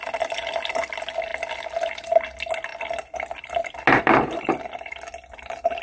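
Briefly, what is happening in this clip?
Brewed coffee dripping and trickling from a pour-over dripper's paper filter into a ceramic mug.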